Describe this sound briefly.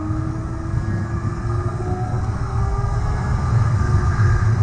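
Sport motorcycle engine running under way.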